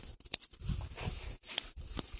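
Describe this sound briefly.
A morkie (Maltese–Yorkshire terrier mix) digging under bed blankets: irregular scratching and rustling of the fabric in short bursts, with a few sharp clicks.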